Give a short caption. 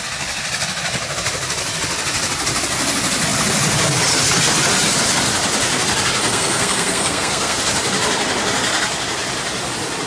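Passenger train passing close by.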